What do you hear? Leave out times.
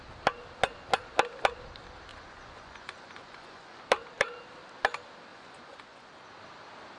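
A wooden spoon knocking and scraping against an aluminium mess tin.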